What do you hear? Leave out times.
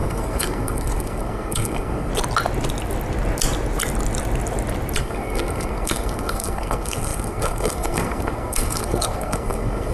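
Close-miked chewing of rice and curry eaten by hand, with many short wet mouth clicks and smacks.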